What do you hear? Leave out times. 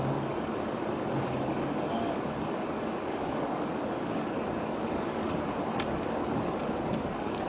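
Steady road, tyre and wind noise inside a car's cabin, driving at about 80 km/h on a snowy highway.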